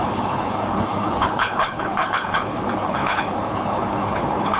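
A quick run of sharp light taps, about six in just over a second, then two more single taps, as a tool knocks the circuit board on the stove-heated plate to work a loosened chip off its melted solder balls, over a steady rushing noise.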